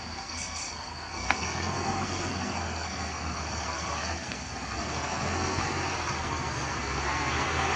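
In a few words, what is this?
truck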